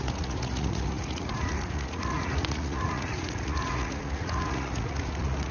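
A crow cawing about five times in an even series, faint, over a low steady rumble.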